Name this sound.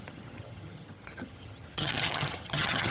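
rock pick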